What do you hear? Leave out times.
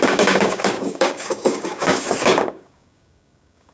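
CCM Ribcor Trigger 7 Pro hockey stick blade working pucks on plastic dryland shooting tiles: rapid clattering clicks and knocks of blade and puck on the tiles, with the snaps of shots.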